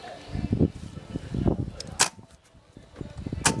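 Two sharp clicks about a second and a half apart as leads are touched to the terminals of a Mercedes starter motor being bench-tested, with handling rustle before them. The starter motor does not spin up.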